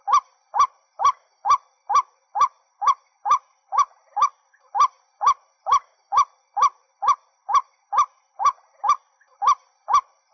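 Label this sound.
waterhen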